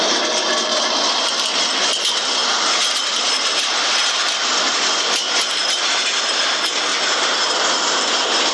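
Loud, steady rushing roar with scattered faint clicks and rattles: the soundtrack of a harbor live camera's footage of a magnitude 7.1 earthquake in Japan.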